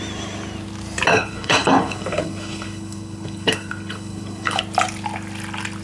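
Chicken broth ladled out of a stainless steel stockpot and poured into a bowl of chicken and vegetables, with liquid splashing and dripping. A black ladle knocks against the pot a few times, loudest twice about a second and a half to one and a half seconds in.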